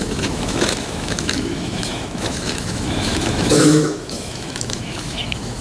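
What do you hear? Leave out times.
Congregation murmuring and shifting about in a small prayer room during the short sitting between the two parts of the Friday sermon.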